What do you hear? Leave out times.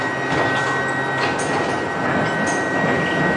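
Factory machinery running.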